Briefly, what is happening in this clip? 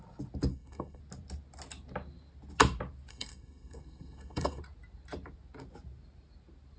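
Irregular sharp plastic clicks and taps as an AA battery is worked out of the battery compartment of a slim plastic Logitech MK470 keyboard.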